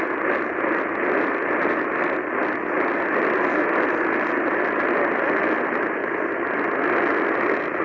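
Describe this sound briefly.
Portable radio tuned to 890 AM putting out a steady hiss of static, crackling all the way through.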